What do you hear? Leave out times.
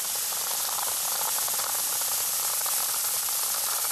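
Hot water running from a copper samovar's tap into a metal teapot.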